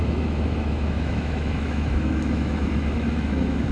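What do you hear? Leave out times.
Triumph Trident 660's inline-three engine running at a steady, easy cruise, heard from the rider's position along with road and wind noise.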